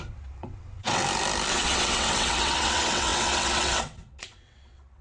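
A sharp click, then a cordless impact driver hammering on a long screw in a wooden beam for about three seconds, starting about half a second in and stopping suddenly.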